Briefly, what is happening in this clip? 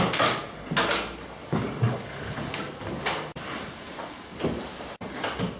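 A wooden panel door being opened and shut.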